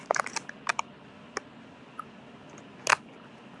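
A few scattered sharp clicks close to the microphone: a quick cluster at the start, single clicks about a second and one and a half seconds in, and a louder one about three seconds in, with faint room hiss between.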